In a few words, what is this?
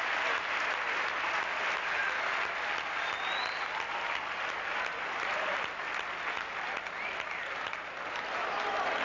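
applause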